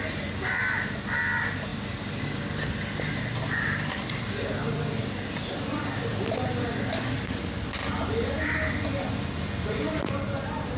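Low background sound with a few faint, harsh short calls and voice fragments scattered through it, and one sharp click shortly before the end.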